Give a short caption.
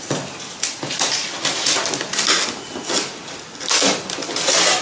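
Irregular knocks, taps and scrapes of a baby monkey's hands and nails against a large metal rice pot as it digs sticky rice out of it, with a few sharper clanks of the pot on the metal table.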